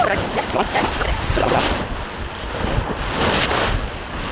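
Surf washing against shoreline rocks, rising and falling in several surges, with wind buffeting the microphone.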